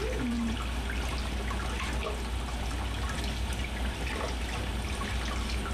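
Kitchen faucet running in a steady stream into a sink while a gutted squirrel carcass is rinsed out under it by hand, the water splashing off the meat.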